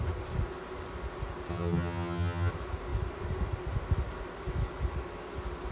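Portable induction hob buzzing steadily under a pan of frying carrot fritters, a constant mid-pitched hum over a light sizzle. A single knock about two seconds in, like a utensil against the pan.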